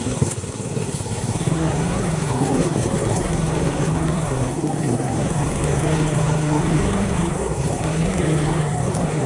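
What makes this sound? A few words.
scooter engine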